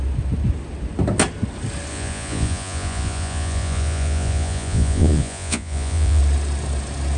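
Hood of a Toyota Corolla being raised, with two sharp clicks about a second and a half and five and a half seconds in and a few knocks, over a steady low rumble.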